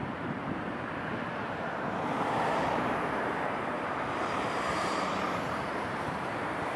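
Road traffic passing on a busy street: a steady rush of tyre and engine noise that swells about two and a half seconds in as a vehicle goes by.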